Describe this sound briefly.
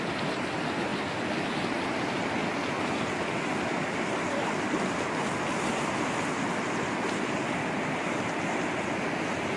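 Fast, shallow river current rushing and churning at the foot of a concrete dam, with water spilling down the dam face: a steady, unbroken rush of water.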